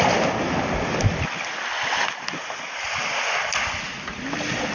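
Steady rush of surf and wind, with a sharp click about three and a half seconds in.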